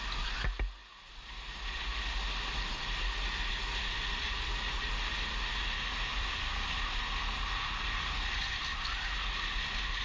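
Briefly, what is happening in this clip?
Racing go-kart engine heard from an onboard camera at full race pace, its pitch rising and falling with the throttle through the corners, over heavy wind rumble on the microphone.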